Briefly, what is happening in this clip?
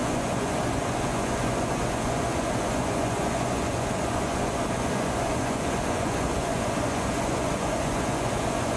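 Steady in-flight drone of engines and rushing air heard inside a KC-135 Stratotanker during aerial refueling, unchanging throughout, with a constant hum running through it.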